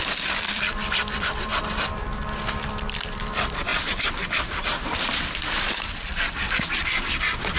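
Dry branches and woody cuttings rubbing and scraping, with irregular crackles and knocks.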